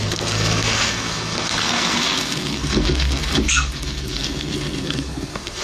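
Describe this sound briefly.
Dry sunflower seeds and parrot-food pellets rattling in a stainless steel cup as they are poured in and stirred by hand, with the crinkle of plastic food bags and a few sharp clicks. A steady low rumble runs underneath.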